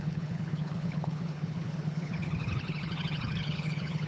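A bird's rapid trill of many short high notes, starting a little under halfway in and running to the end, over a steady low background rumble.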